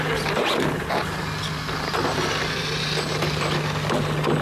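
Traxxas RC pickup truck driving off across asphalt, with a sharp burst of motor and tyre noise about half a second in and a few shorter bursts after.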